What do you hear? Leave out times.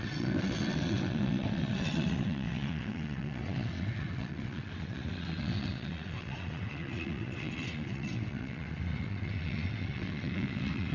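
Freight cars of a mixed manifest train rolling past: a steady rumble of steel wheels on rail.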